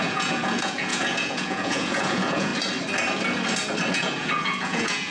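Locomotive 1000 nut-cracking machine running, a steady motor hum under irregular sharp clicks and knocks from tropical almonds (Terminalia catappa) grinding through its cone and cracking chamber as their fibrous husks are stripped.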